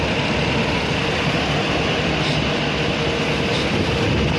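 Boat engine running steadily, a low rumble with a faint steady hum, mixed with the wash of water.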